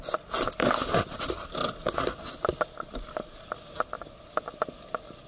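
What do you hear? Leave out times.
A faint steady hum.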